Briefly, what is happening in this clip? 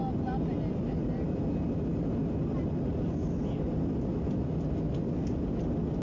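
Steady engine drone and rumble heard inside the cabin of an Airbus A319 on the ground, holding an even level with no rise in pitch.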